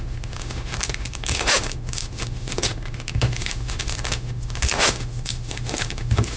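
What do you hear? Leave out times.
Trading card packs being torn open and their wrappers crinkled, with cards handled between the repeated sharp crackles, over a faint steady low hum.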